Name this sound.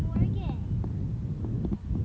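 voice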